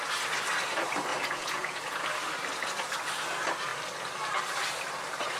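A spatula stirring a thick chicken curry in a frying pan on the heat, with a steady sizzle and scattered scrapes and taps of the spatula against the pan.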